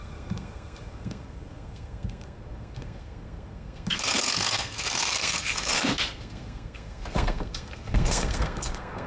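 Slow footsteps on a wooden floor, then a venetian blind pulled up with a rattling rustle of its slats for about two seconds. A couple of clicks follow, and near the end a wooden window sash is pushed open with a short scraping rattle.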